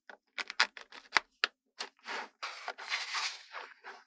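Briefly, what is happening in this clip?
Small magnetic metal balls snapping together in a quick run of sharp clicks.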